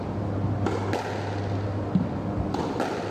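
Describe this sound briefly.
Squash ball being hit back and forth.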